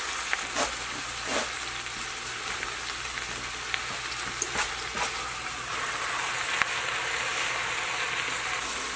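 Steady sizzling hiss of leeks and carrots in hot melted butter in a stainless steel pot. A few light knocks come as a whole trussed chicken is set in on top, with a faint low hum under it that stops near the end.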